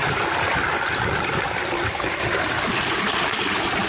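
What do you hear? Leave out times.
Water pouring into the head of a small sluice box and rushing down over the riffle mat: a steady, even splashing rush.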